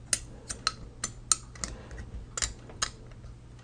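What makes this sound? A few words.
knife parts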